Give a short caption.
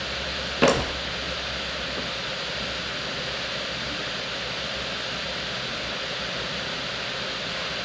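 Steady background hiss.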